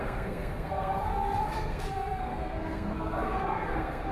台東縣體育場, Taiwan - Outside the stadium
Outside the stadium, Buddhist Puja chanting voice, A group of elderly people are playing ball hammer, Binaural recordings, Zoom H4n+ Soundman OKM II